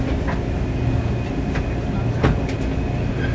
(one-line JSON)
{"title": "Changhua, Taiwan - On the train", "date": "2012-02-01 09:32:00", "latitude": "24.09", "longitude": "120.55", "altitude": "23", "timezone": "Asia/Taipei"}